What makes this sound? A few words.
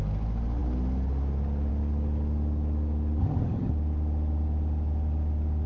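aircraft engine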